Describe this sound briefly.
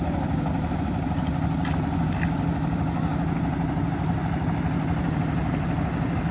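A steady low engine drone that holds one pitch and level throughout.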